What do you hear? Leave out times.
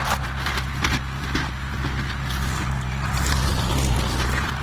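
Compact tractor engine running steadily under load, its low hum shifting in pitch now and then. A front-mounted hydraulic brush cutter crackles and snaps as it chews through brush.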